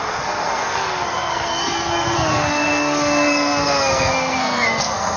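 Electric motor and pusher propeller of a Bixler 1 radio-controlled foam plane whining as it flies close by, getting louder then fading, its pitch falling in steps.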